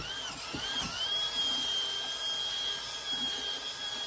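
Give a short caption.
Power drill with a paddle mixer stirring thinset mortar in a plastic bucket.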